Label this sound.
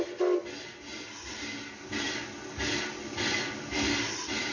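steam locomotive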